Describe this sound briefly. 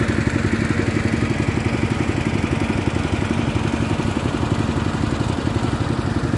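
Water pump engine running steadily at a constant speed, draining the prawn pond through a large pipe.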